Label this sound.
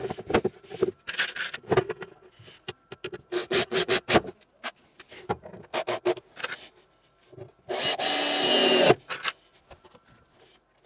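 cordless drill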